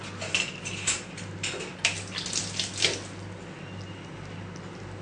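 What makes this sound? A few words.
boiling curry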